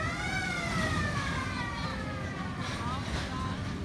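A siren wailing once: a quick rise in pitch, then a slow fall over about three seconds, over a steady low background rumble.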